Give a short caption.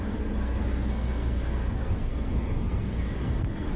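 Car cabin noise while driving: a steady low engine and road drone.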